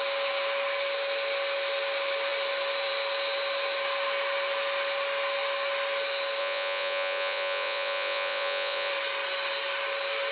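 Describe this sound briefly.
Patriot SG 550 electric paint sprayer's blower unit running steadily, pushing air down the hose to the spray gun, with a strong steady whine.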